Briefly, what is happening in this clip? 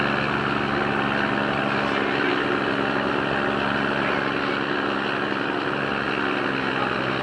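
River barge's engine running steadily alongside a cargo ship: a constant low hum of several steady tones under a wide wash of noise.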